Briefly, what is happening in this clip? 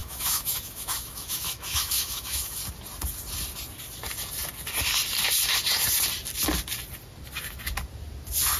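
Paper sticker sheets handled and sorted by hand: sheets sliding and rubbing against one another as they are leafed through and laid on piles. Occasional sharp taps.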